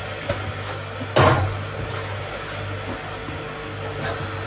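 A single sharp knock of a hard object set down in a kitchen, about one and a half seconds in, with a smaller click shortly before it, over a steady low hum.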